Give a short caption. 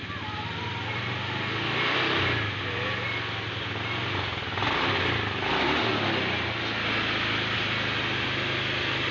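Honda scooter engine running steadily, revved up now and then, several swells in loudness, while it runs on injector cleaner fed through a hose into the fuel line to clear carbon from the injector nozzle.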